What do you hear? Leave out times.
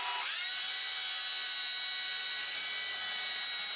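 Battery-powered rotary hammer drilling a hole in steel tubing.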